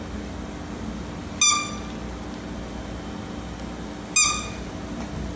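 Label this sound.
squeaky toy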